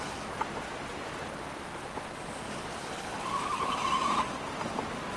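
Electric motor and gear whine of an RC rock crawler climbing a slope, swelling to a louder whine about three seconds in and cutting off suddenly a second later, over a steady hiss.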